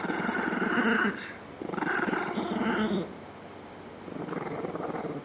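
Small dog growling in three long rough spells: one running to just over a second in, a second from about 2 to 3 seconds, and a weaker third about 4.3 to 5.2 seconds in.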